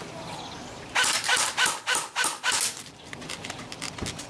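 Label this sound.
airsoft gun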